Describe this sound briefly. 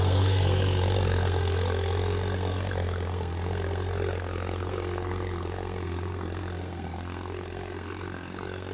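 Quad ATV engine running and revving as it drives through a mud trail.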